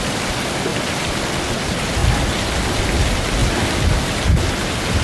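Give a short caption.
Small mountain waterfall pouring and splashing down a rock face, a steady hiss of falling water.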